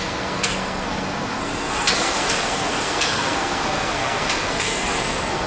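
Factory-floor ambience: a steady machinery noise with scattered sharp metallic clicks, and a short high hiss falling in pitch about four and a half seconds in.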